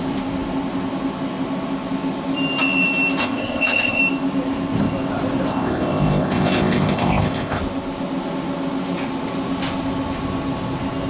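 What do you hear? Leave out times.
Inside an NGT8B tram standing at rest: a steady low hum from its onboard equipment.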